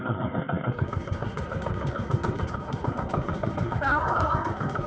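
Small boat engine idling with a rapid, even putter. A short wavering tone sounds over it about three and a half seconds in.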